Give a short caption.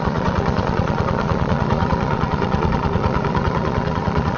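Single-cylinder diesel engine of a Kubota RT140 walking tractor running steadily under load as the cage-wheeled machine works through a flooded rice paddy, with a fast, even chugging beat.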